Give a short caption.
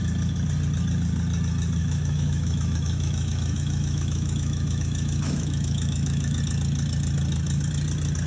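Fairmont A4-E railroad gang car's engine idling steadily.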